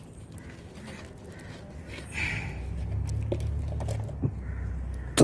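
A flexible black plastic nursery pot being squeezed and worked by hand to loosen a tightly packed root ball, with scattered small clicks and crackles of the plastic. A low rumble joins about halfway through, and a sharp loud sound comes just before the end.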